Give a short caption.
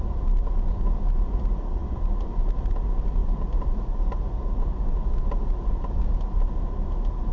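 Car driving along a rough dirt road, heard from inside the cabin: a steady low rumble of tyres and engine, with a faint steady whine and scattered small ticks.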